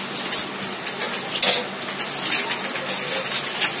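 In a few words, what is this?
snack wrapper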